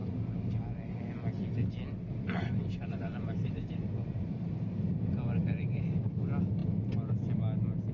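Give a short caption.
Steady engine and road drone inside a moving car's cabin, under a man talking.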